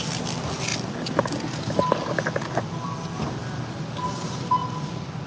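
Checkout barcode scanner giving short, high single beeps four times over a steady store hum. A few light knocks of items being handled on the counter come between the first and second seconds.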